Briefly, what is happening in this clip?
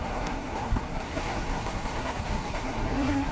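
Passenger train running at speed, heard from an open coach door: steady rushing wheel and wind noise.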